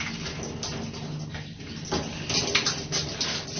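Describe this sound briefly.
A child gulping and slurping water from a squeezed plastic water bottle held at the mouth.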